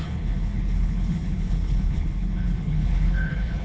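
Pickup truck engine idling, a steady low rumble heard from inside the cab. In the second half come a few short, faint high beeps from a reversing alarm.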